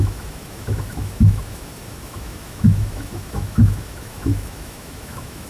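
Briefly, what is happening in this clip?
Irregular low thumps and knocks on a bass boat's front deck as the angler shifts and moves while fishing.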